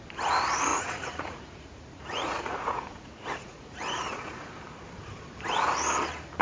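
RC monster truck with a Racerstar 3650 sensorless brushless motor, accelerating in four bursts, each starting with a rising high-pitched whine. A sharp click comes near the end.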